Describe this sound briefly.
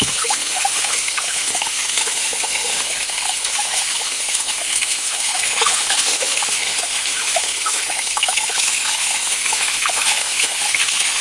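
River water trickling and splashing steadily.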